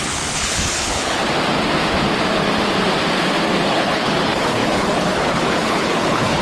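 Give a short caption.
Tukad Cepung waterfall.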